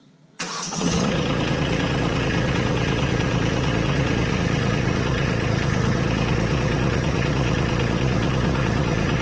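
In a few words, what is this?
tractor engine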